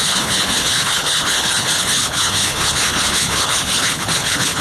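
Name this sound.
sandpaper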